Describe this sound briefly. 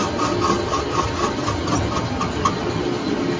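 Lathe turning the bearing journal of a forage harvester rotor, the bladed rotor spinning between centres and the cutting tool scraping the metal. A steady running noise.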